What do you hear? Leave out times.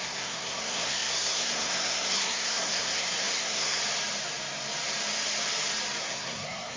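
High-pressure water drain-jetting machine running steadily as its jet hose is fed down a floor drain to clear a blockage.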